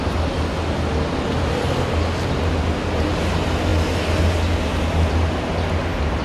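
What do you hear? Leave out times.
Steady road-traffic rumble, deep and continuous, with an even hiss over it.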